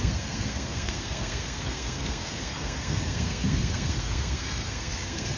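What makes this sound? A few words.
rain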